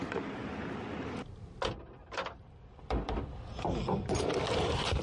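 A handful of sharp clunks and knocks with rustling between them, the handling sounds of getting into a car and shutting its door.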